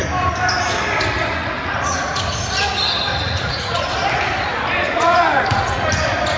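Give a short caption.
A basketball being dribbled on a hardwood gym floor, mixed with the chatter of players and spectators echoing around a large gym.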